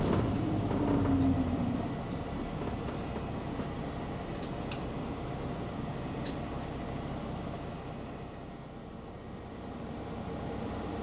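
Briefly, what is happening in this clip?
Route bus's diesel engine and road noise heard from inside the cabin while driving.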